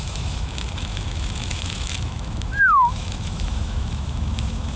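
Steak sizzling on a wire grill rack over campfire coals, with faint crackles from the fire. About three seconds in, one short, loud whistle falls in pitch.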